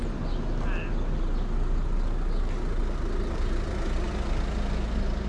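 Street ambience: a steady low rumble of vehicle traffic, with people's voices.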